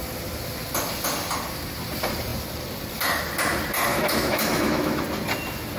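Construction-site ambience: a steady low rumble with sharp metallic knocks, a few scattered at first, then about five loud ones in quick succession in the second half.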